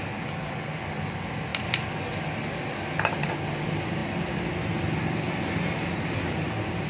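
A few light clicks of a small brass bolster plate being handled and fitted against a knife's wooden handle, over a steady low background hum.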